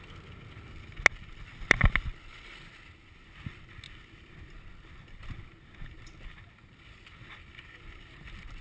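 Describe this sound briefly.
Mountain bike descending a loose dirt trail: a steady rush of tyres on dirt and wind on the microphone, broken by several sharp knocks and rattles as the bike hits bumps.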